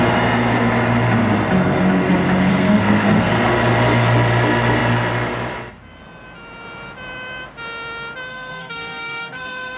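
Outboard engine of an inflatable rescue boat running at speed with the rush of water, cutting off suddenly about five and a half seconds in. Then an ambulance's two-tone siren alternates steadily between two notes, growing louder as it approaches.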